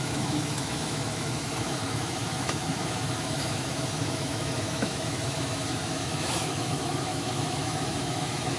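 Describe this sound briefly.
Spoons and chopsticks clinking against ceramic bowls as bowls of chicken noodles are filled, over a steady hiss.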